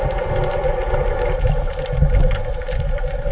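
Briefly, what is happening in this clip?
Muffled underwater sound through a camera housing: a constant low rumble of moving water with faint scattered clicks, under a steady droning hum.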